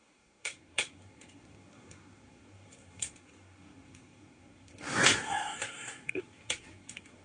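Scattered sharp clicks and taps over a steady low hum. About four and a half seconds in comes a louder rustling scrape with a short wavering squeak.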